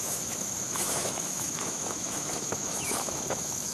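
Steady high-pitched insect drone, with a few scattered footsteps and rustles in the bank grass.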